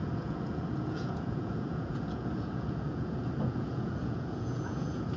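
Steady running noise inside the car of a Daegu Metro Line 3 straddle-type monorail train on rubber tyres, moving slowly alongside a station platform.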